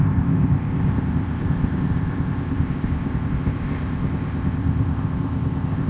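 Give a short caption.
Motorcycles idling at a standstill: the Indian Scout's 1133 cc liquid-cooled V-twin ticking over steadily with the other stopped motorcycles around it.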